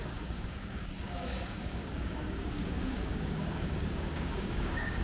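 Steady low street rumble with a small pickup truck's engine running close by, getting a little louder toward the end.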